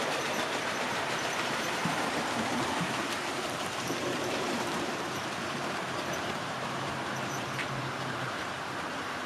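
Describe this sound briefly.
Model trains running on the layout track: small electric motors whirring and wheels rolling along the rails, a steady running noise with no breaks.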